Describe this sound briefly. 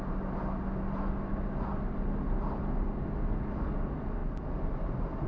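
A car being driven: steady engine and road noise.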